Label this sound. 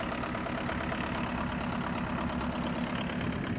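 tractor engine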